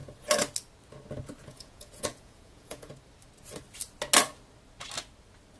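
Small objects and a utility knife being picked up and set down on a wooden desk: a string of short, sharp clicks and taps, the loudest about four seconds in.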